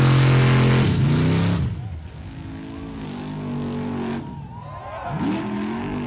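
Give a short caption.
Mud truck engines at high revs. A lifted truck's engine runs loud and steady while it plows through the mud bog.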